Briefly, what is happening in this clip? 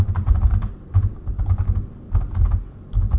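Computer keyboard typing.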